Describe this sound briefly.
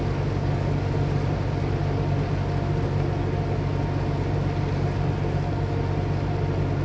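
A ferry's engine running steadily, heard on board: a constant low hum with several steady tones above it.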